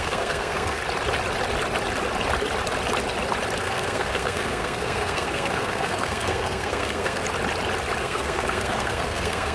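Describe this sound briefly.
Shallow stream running fast over pebbles and stones, a steady burbling rush of water.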